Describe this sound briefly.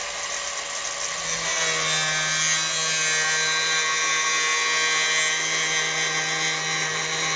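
Electric angle grinder with a cutting disc running and cutting into the metal of a 4x4's front bumper bracket, with a steady high whine over a low motor hum.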